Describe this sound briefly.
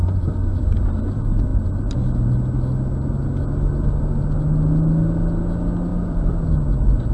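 BMW M240i's turbocharged inline-six heard from inside the cabin, running at steady revs.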